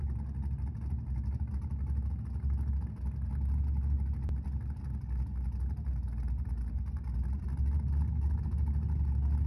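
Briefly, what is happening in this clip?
Two drag-racing cars idling at the starting line.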